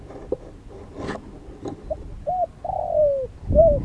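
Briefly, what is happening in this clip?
Spotted doves cooing.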